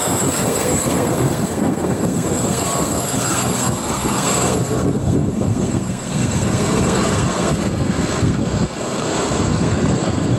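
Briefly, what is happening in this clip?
Aérospatiale SA-318C Alouette II helicopter taking off and flying away: the high whine of its Turbomeca Astazou turboshaft over the steady noise of the rotor.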